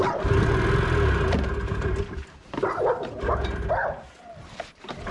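A dog whining and yipping: a long held whine, then a few short rising-and-falling yips, then another long whine near the end.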